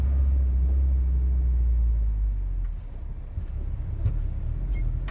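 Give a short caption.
Vehicle engine heard from inside the cab while driving, its pitch climbing and dropping again several times as it accelerates and shifts through the gears.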